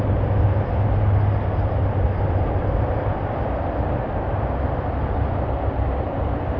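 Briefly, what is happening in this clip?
Steady low engine-like hum with a constant rumbling road or wind noise over it, unchanging throughout.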